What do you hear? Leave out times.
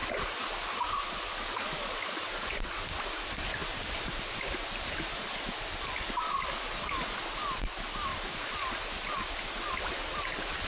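Night ambience at a bush waterhole: a steady hiss full of small scattered chirps from night creatures.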